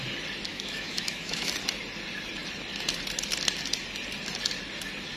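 Clear plastic bread wrapper crinkling with scattered light ticks as a wrapped bun is handled.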